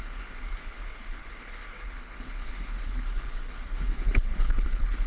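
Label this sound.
wind noise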